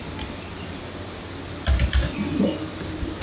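Computer keyboard keys being typed: after a quiet stretch with a single faint click, a quick run of three or four sharp keystrokes comes about one and a half seconds in, with a few softer clicks after.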